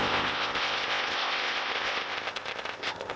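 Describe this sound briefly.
Aerial firework shells bursting at a fireworks display.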